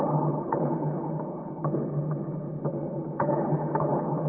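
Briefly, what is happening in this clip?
Wooden pecking-chickens paddle toy in motion.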